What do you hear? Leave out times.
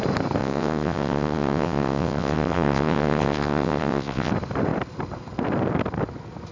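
Motorcycle riding along a street: engine running under a loud rush of wind on the microphone.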